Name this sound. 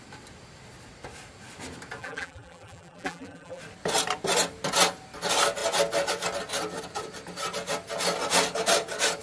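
scraping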